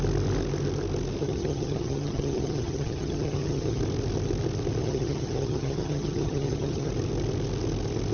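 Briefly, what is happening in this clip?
Supermarine Spitfire's V12 piston engine idling on the ground.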